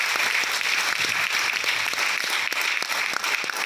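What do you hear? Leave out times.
Audience applauding: many hands clapping in a steady, dense stream.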